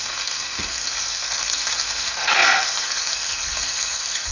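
Steaks frying in oil in a pan on medium heat: a steady sizzling hiss, with a brief louder burst of sizzle about halfway through.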